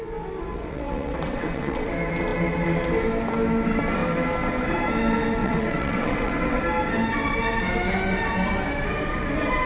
Da'an District, Taipei - In the bookstore lobby
In the bookstore lobby, TV ads sound, Footsteps
Binaural recordings, Sony PCM D50